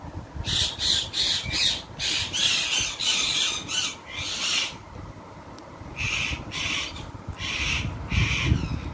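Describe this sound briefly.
Rose-ringed parakeet (Indian ringneck) squawking repeatedly: harsh, short screeching calls in runs of several with brief gaps between.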